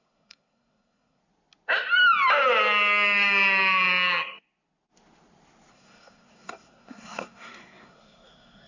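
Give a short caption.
Sika stag call blown close by by the hunter.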